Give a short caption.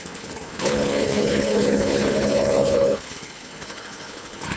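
Small 70cc two-stroke chainsaw engine in a toy ride-on car, running loud at high revs in spells with drops to a lower speed between them.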